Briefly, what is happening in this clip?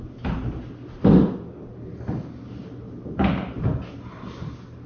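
Irregular knocks and clunks of hand tools working the plastic rivets and screws under a car's rear bumper, about five in all.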